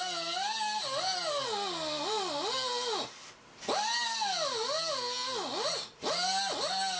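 A small handheld cut-off wheel tool cutting at the petcock fitting and its bolts on a plastic ATV fuel tank. Its whine rises and sags in pitch as the wheel is loaded into the work. The trigger is let off briefly twice, about three seconds in and again about five and a half seconds in.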